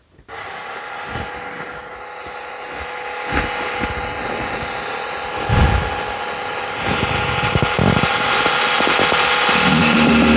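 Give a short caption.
Belt grinder running steadily.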